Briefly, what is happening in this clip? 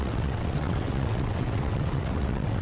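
Honda S2000 CR's 2.2-litre four-cylinder engine running under hard driving through a cone course, buried in loud, steady wind buffeting on the microphone.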